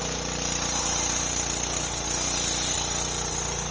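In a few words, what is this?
pressure washer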